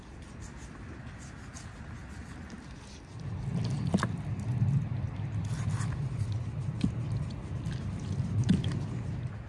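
Knife cutting through a raw chicken on a wooden cutting board: soft squishing and tearing of skin and flesh, louder from about three and a half seconds in, with a few sharp knocks of the blade against the board, the loudest near the end.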